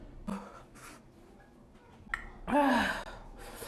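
A woman gasping and breathing sharply through her open mouth, with a short moan falling in pitch about three seconds in: distress from the burn of a Carolina Reaper chili pepper.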